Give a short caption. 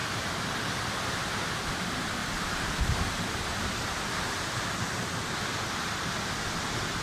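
Waterfall's water falling onto rock, a steady rushing hiss.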